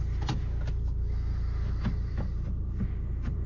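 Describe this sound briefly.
Fiat 500 cabin sound while driving slowly over cobblestones.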